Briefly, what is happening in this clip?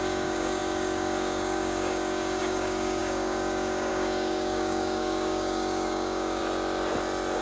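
Small electric air compressor running steadily.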